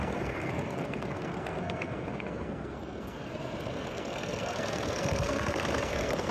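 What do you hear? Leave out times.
Gauge 1 model trains running on the layout's metal track.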